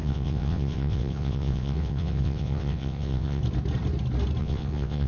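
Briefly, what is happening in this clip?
Drag race car engines idling loudly at the starting line, a steady low rumble that holds even throughout with no revving.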